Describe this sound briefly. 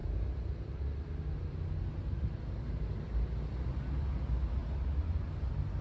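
City street traffic: cars and other motor vehicles passing, a steady low rumble.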